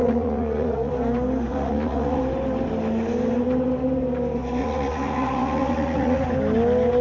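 Sport motorcycle engine held at high revs during a burnout as the rear tyre spins in smoke. The engine note wavers but stays steady, dipping briefly and climbing again near the end.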